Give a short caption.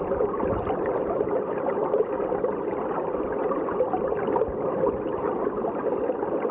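Flowing river water heard underwater through the camera housing: a steady, dull rushing that barely changes.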